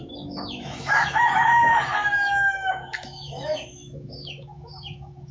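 A rooster crowing once, a long call of about two seconds that falls slightly in pitch at the end, with small birds chirping around it.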